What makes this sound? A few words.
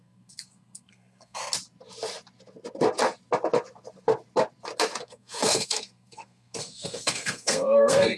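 card holders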